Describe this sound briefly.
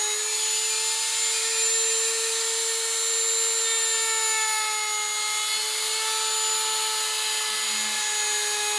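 Electric power tool's motor running steadily, a high whine whose pitch sags and recovers slightly as it is loaded.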